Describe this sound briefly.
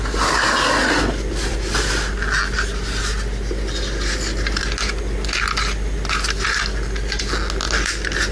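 A small plastic toy car and its spring-loaded push-button launcher being handled: many light hard-plastic clicks and taps.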